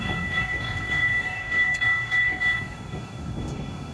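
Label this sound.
crossing bell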